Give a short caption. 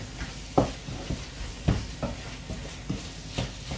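Spatula scraping and knocking irregularly against a non-stick frying pan as chicken breast pieces and a vegetable filling are stirred, with frying going on underneath.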